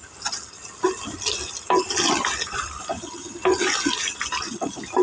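Chopped green capsicum tumbling into a clay pot of moist potato masala and being stirred in with a wooden spoon: a soft, wet clatter of vegetable pieces with a few sharp knocks of the spoon against the pot.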